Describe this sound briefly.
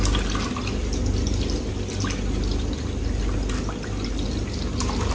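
Half a kilo of lassi (thin yogurt buttermilk) poured steadily from a glass jug into a pot of raw goat liver pieces, with a constant liquid patter and many small drips and splashes.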